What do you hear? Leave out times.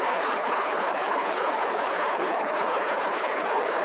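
Fast-flowing water rushing steadily and evenly, with no breaks or changes.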